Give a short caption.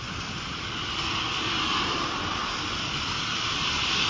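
Street noise heard from a moving bicycle.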